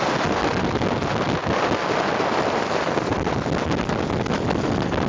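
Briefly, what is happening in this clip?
Steady rush of wind and road noise at speed, with wind buffeting the microphone. The noise shifts in tone a few times.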